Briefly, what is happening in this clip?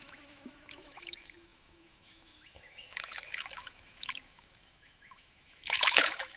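A hooked tapah catfish splashing at the water's surface beside a boat.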